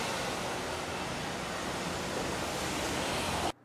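Steady outdoor background noise, an even hiss with no distinct events, that cuts off abruptly near the end.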